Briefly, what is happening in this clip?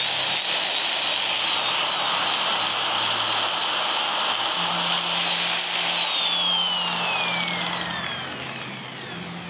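Electric hand drill running at full speed with a high, slightly wavering motor whine.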